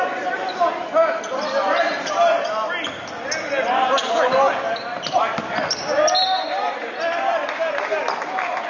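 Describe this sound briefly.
Live gym sound at a basketball game: many indistinct overlapping voices of spectators and players, with a basketball bouncing on the hardwood court.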